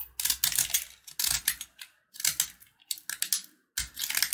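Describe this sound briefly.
Snap-off utility knife blade cutting into a crumbly soap block.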